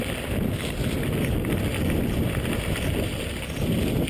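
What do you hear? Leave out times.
Mountain bike descending a dirt trail at speed: wind buffeting the camera's microphone over tyres rolling on dirt, with scattered knocks and rattles from bumps.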